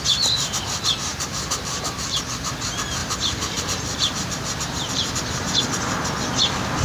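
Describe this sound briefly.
Coloured pencil shading on lined notebook paper: a faint, quick back-and-forth scratching of pencil strokes. Small birds chirp faintly now and then in the background.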